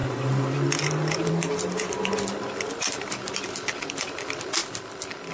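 Side cutters snipping the excess component leads off the underside of a soldered circuit board: a quick, irregular run of sharp clicks, one snip after another, starting about half a second in.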